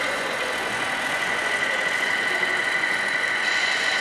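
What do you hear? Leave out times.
Radio-controlled King Hauler model semi-truck driving slowly, with a steady high-pitched whine over a mechanical running sound.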